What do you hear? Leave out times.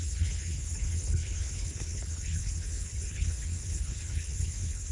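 Outdoor evening ambience by the sea: a steady low rumble of wind on the microphone under a continuous high hiss of insects, with a few faint bird chirps.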